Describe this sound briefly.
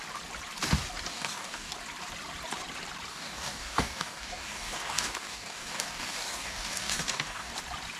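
Water trickling and running through a beaver dam, with scattered splashes and knocks as sticks and debris are pulled out of the dam and thrown aside.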